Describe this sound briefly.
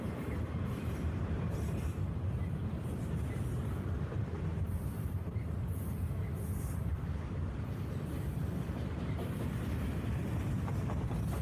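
Freight train of autorack cars and boxcars rolling past at steady speed: a continuous low rumble of wheels on rail.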